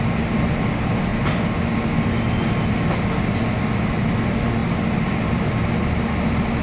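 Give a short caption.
Steady running noise heard inside a Meitetsu electric commuter train car: an even rumble of wheels on rail with a low hum, continuing as the train reaches a station.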